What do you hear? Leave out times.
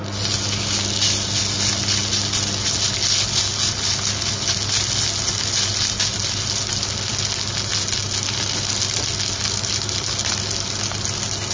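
Cooked rice frying in the hot lamb kofta fat left in the pan.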